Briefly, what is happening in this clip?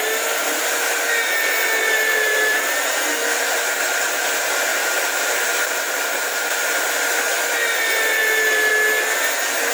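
High-speed motor of a homemade drill press spinning a straight fluted bit, milling a pocket into plywood, with a steady whine.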